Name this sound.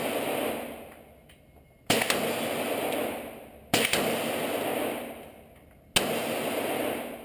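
pistol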